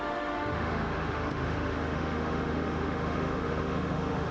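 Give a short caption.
Heavy diesel engine of construction machinery running steadily.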